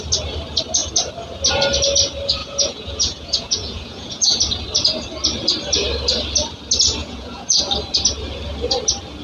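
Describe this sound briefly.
House sparrows chirping.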